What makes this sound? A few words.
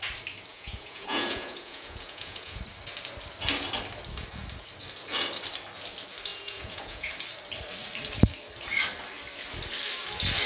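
frying food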